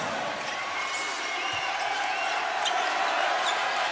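Basketball arena sound during play: a steady murmur of the crowd, with a ball being dribbled on the hardwood court and faint sneaker squeaks.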